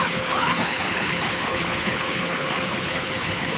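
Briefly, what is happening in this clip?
Steady outdoor background noise with a constant hum and a few brief, distant voices.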